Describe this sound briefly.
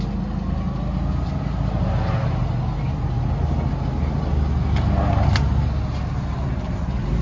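Forklift engine idling steadily.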